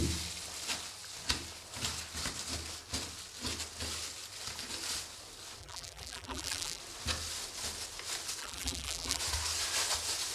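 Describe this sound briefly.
Knife cutting through the tendons and meat of a pork shoulder, freeing it from the bone, with wet handling of the meat on a stainless-steel table.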